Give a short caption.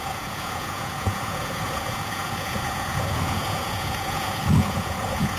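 Rough sea and breaking whitewater washing around a kayak, with a few sharp thumps of water against the hull.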